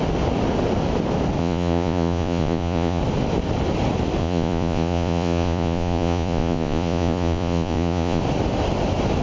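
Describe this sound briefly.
Steady wind rush buffeting the microphone of a Honda VFR800X motorcycle riding at road speed, with the bike's V4 engine running under it.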